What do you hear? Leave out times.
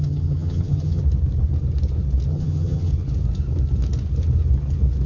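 Wood fire of burning logs.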